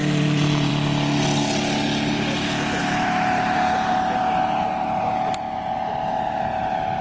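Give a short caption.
Radial engine of a large radio-controlled aerobatic airplane running steadily as the plane takes off and climbs away.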